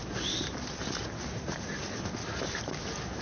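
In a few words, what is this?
footsteps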